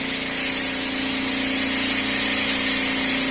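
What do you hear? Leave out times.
Refrigeration system running: a steady hum with a constant high hiss over it.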